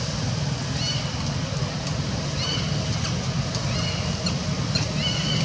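Outdoor ambience: a steady low rumble with short high chirps repeating about once a second.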